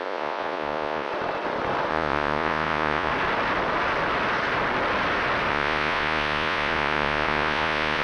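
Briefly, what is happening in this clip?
Wind buffeting the onboard camera's microphone on an AR900 RC plane in flight, with the electric motor and propeller running at half throttle beneath it as a faint steady tone.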